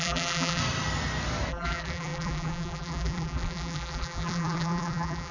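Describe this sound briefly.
Wind rumbling on the microphone.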